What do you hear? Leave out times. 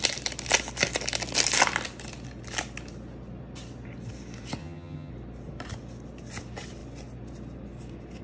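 A foil Pokémon Obsidian Flames booster pack being torn open and crinkled.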